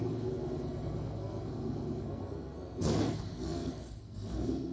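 A 2015 Mustang GT's 5.0 L Coyote V8 on E85, through an MBRP Street catback exhaust, running steadily. About three seconds in comes a single quick throttle blip, a sharp loud rise that falls back to idle.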